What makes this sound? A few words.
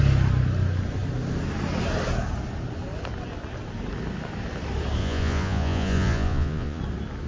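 motorcycle traffic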